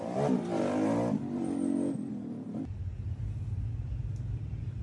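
A car engine revving with a rising pitch, then about three seconds in dropping to a low, pulsing rumble.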